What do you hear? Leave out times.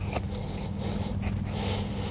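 Fixed-blade knife shaving curls down a split stick of wood to make a feather stick.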